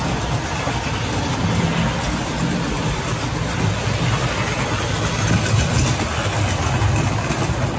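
Vintage OO gauge model trains running on Tri-ang Super 4 track: a steady hum of small electric motors and the running of wheels over the rails.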